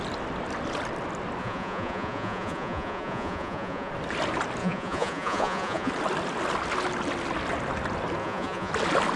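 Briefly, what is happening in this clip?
Calm sea water lapping and trickling around a sea kayak's hull and paddle.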